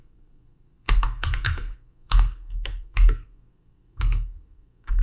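Typing on a computer keyboard: short runs of keystroke clicks, each with a dull thump, separated by brief pauses, after a quiet second near the start.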